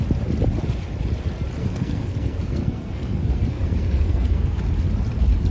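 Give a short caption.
Wind buffeting the microphone aboard a moving boat: an uneven, gusting low rumble with the boat's running noise and water beneath it.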